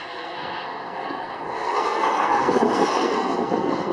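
Radio-controlled model jet's turbine engine in flight, a rushing jet noise that swells to its loudest about halfway through as the jet passes, then eases slightly.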